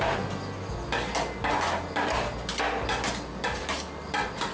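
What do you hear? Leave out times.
Metal spatulas chopping and scraping on the steel cold plate of an ice cream roll pan: an irregular run of sharp clicks and taps.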